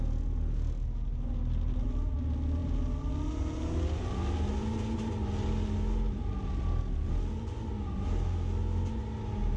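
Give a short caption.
BMW E36 318is four-cylinder engine under racing load, heard from inside the cabin. The revs climb and drop again and again through gear changes and corners, with brief dips as the driver lifts, over a steady hiss.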